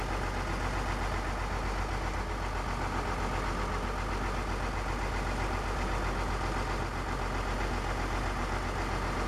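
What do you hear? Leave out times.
Case 1070 tractor's six-cylinder diesel engine running steadily, heard from inside the cab.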